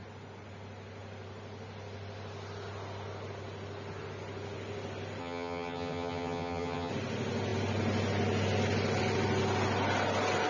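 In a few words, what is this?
freight train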